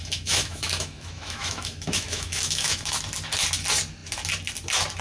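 Foil Pokémon booster pack wrapper crinkling as it is handled, a run of short irregular crackles.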